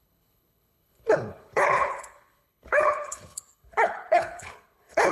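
Repeated barking: after a short pause, about eight short barks come in quick pairs and singles. A dog is barking back at a man who woofs at it.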